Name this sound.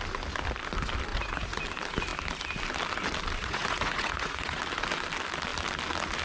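rain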